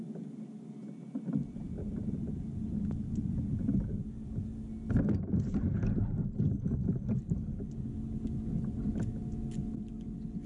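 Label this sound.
kayak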